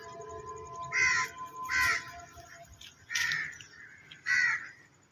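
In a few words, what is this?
crow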